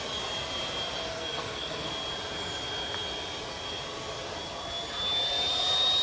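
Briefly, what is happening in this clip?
69 mm electric ducted fan of a radio-controlled F-104 Starfighter model jet (Wemotec Minifan on a Typhoon 2W20 motor, 4S LiPo) whining in flight, its pitch sliding up and down as it passes overhead.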